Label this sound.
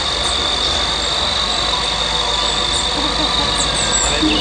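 rooster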